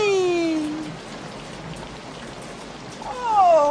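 A cat meowing twice: a long meow falling in pitch at the start, and a louder, sharply falling meow near the end.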